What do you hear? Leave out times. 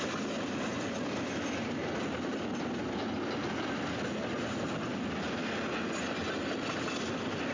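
Canadian National double-stack intermodal freight train passing close by: a loud, steady rumble of container well cars, their steel wheels rolling on the rails.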